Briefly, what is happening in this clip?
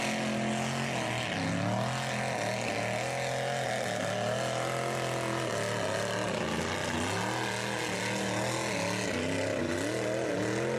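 Chevrolet and Ford mud-bog trucks' engines at high revs as they plough through a mud pit one after another, the pitch rising and falling as the throttle is worked, over the rushing hiss of thrown mud and water.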